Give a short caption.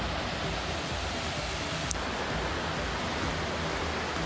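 Wind buffeting the microphone of a mountain biker's GoPro while riding: a steady rushing noise with a heavy, fluttering low rumble.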